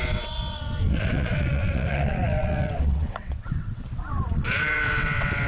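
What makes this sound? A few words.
sheep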